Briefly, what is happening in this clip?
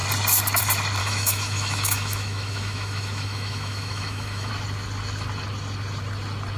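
Espresso machine running with a steady low pump hum as a shot brews.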